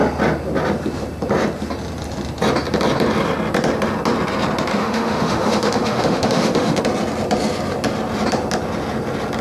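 A sharp craft knife cutting through thick vegetable-tanned leather on a cutting mat: a few short scratchy strokes at first, then a steady run of scratchy cutting from about two and a half seconds in.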